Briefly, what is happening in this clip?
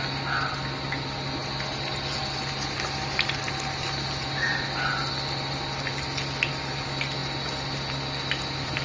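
Vegetable lumpia shallow-frying in hot oil in a pan: a steady low sizzle with scattered small crackles and pops, over a steady electrical hum from the hotplate.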